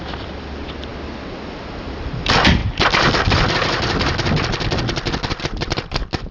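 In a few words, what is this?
paintball marker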